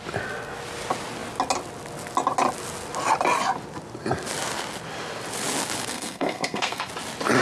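Metal bar clinking and scraping against overhead eye bolts as it is pushed through them: a few sharp clinks about two seconds in, a scrape, then more clinks near the end.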